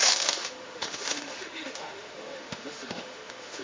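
A foil trading-card pack wrapper crinkles loudly for the first half-second or so. Then comes quieter, irregular rustling and light clicking as a stack of football trading cards is slid and flipped through by hand.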